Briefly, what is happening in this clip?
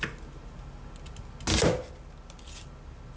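Wide-bladed kitchen knife slicing through an onion and knocking onto a cutting board.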